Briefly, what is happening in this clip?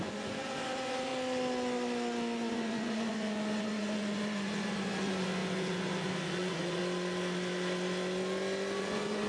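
Suzuki GSX-R 750 SRAD's inline-four engine running under way, over a rush of wind. Its pitch slowly rises and falls with the throttle.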